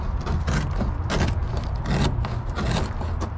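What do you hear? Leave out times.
Old flaking paint being scraped and picked off a painted boat deck by hand, with quick, irregular scratchy strokes of a scraper over the hull surface.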